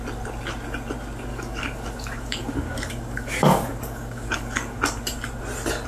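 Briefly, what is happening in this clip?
Two people eating at a table: chewing and mouth sounds.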